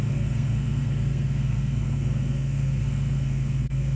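First-generation Chevrolet Colorado engine idling steadily, heard from inside the cab, with a faint click near the end.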